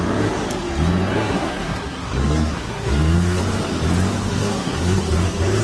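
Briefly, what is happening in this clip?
Four-wheel-drive engine revved in repeated short bursts, its pitch rising and falling each time, as the vehicle crawls up a steep rutted dirt-and-rock climb with its wheels spinning. A few sharp knocks sound over it.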